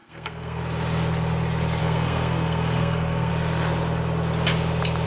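A boat's engine running steadily, heard from inside the cabin as a low, even drone. It comes in about a third of half a second in and then holds level, with a couple of faint clicks near the end.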